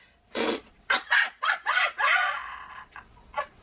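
People laughing in a string of short bursts, with a sharp squeal-like burst about half a second in.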